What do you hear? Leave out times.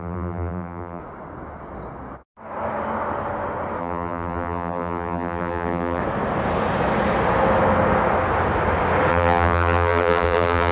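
Heavy trucks passing on the road: engine running with tyre and road noise.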